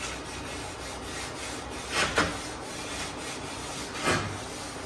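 Gloved hand wiping stain along a wooden trim board: quiet rubbing strokes, with a couple of short louder scrapes about two seconds in and another one a little past four seconds.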